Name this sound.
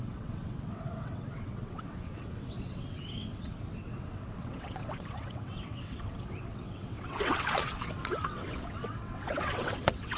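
water splashing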